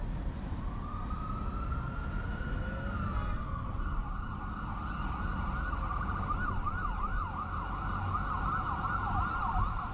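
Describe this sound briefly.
An emergency vehicle siren over steady city traffic rumble.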